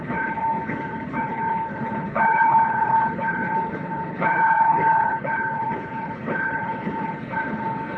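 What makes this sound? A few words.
level crossing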